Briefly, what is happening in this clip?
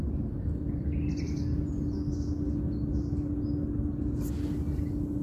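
Outdoor ambience: a steady low rumble with a constant hum underneath, and short bird chirps scattered throughout.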